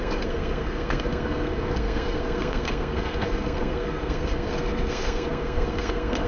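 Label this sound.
sewing machine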